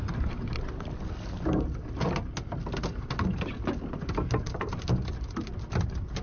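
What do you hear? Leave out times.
Steady low rumble aboard a small fishing boat, with many irregular sharp clicks and taps throughout.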